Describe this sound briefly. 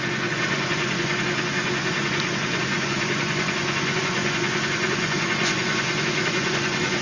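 Small tractor's engine running steadily under load, driving an AGR Leopar 10 flail mulcher through pruned orchard branches.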